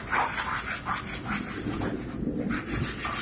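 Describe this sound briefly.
Wooden chair frame being sanded by hand.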